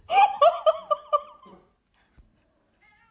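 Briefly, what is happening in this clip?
A person laughing hard and high-pitched in quick pulses, in two fits.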